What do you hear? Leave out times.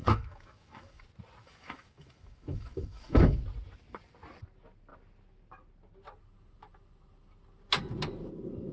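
Rustling and crinkling of something being handled.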